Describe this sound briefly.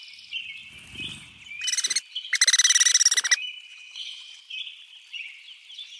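Wild birds calling.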